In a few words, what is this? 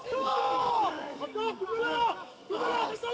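shouting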